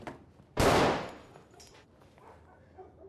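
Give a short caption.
Pistol shots.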